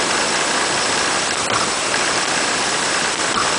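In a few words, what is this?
clicks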